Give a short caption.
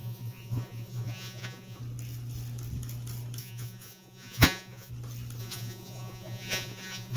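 A metal utensil clinking and scraping against an aluminium sheet pan as large pieces of smoked pork are pushed and turned on it.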